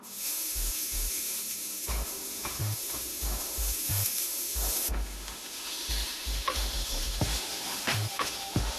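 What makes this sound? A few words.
frying onions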